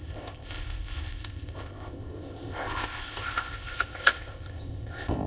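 Helicopter flying overhead: a steady low rotor throb that steps up louder about five seconds in. Over it, dry twigs and grass scrape and rustle as they are handled close by.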